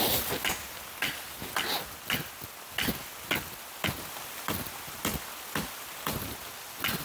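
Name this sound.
wood chopping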